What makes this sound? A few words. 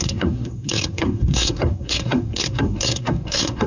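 ratchet wrench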